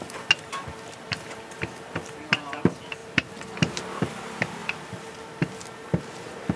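Wooden rolling pin knocking and clacking against a stainless steel table as spring onion pancake dough is rolled out: sharp knocks, irregular, about two a second. A steady hum runs underneath.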